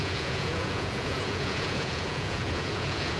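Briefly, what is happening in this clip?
Freight train of coal cars rolling past, a steady, unbroken sound of steel wheels on rail.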